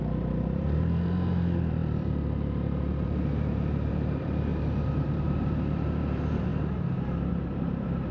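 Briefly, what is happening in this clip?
Honda Navi's small single-cylinder engine running through city traffic.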